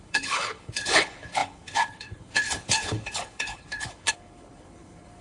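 A metal spatula stirring thick chicken masala in a large aluminium pot, scraping and knocking against the pot's sides so that it rings with each strike. The clinks and scrapes come in an irregular run and stop about four seconds in.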